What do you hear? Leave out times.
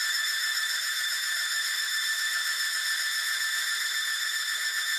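Oil-film friction test machine squealing as its spinning steel ring rubs against the loaded test sample in 100 °C engine oil, a loud steady high whistle with overtones.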